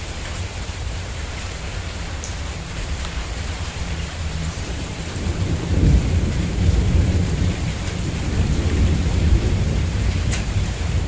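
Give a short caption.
Steady rain falling on a tiled courtyard and plants.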